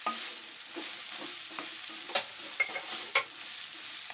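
Wooden spatula stirring cubed bottle gourd through hot oil in a clay pot: a steady sizzle with irregular scrapes and knocks of the spatula against the pot.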